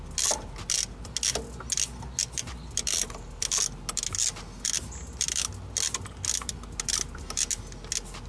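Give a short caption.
Socket ratchet clicking in short runs.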